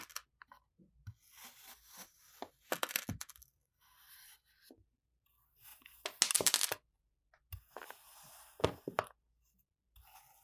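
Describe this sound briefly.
A knife slicing through moulded kinetic sand blocks: gritty crumbling and scraping as the sand is cut and falls apart, with sharp, irregular clicks as the blade strikes the hard table underneath.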